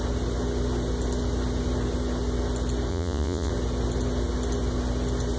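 Steady low mechanical hum of room background noise with one constant tone in it, and a few faint, light clicks.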